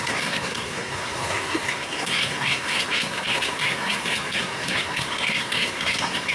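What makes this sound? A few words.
vegetable peeler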